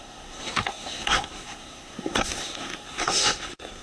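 Manual post-hole digger jabbed into rocky soil: a few sharp strikes of the blades about a second apart, then a longer scrape of dirt near the end.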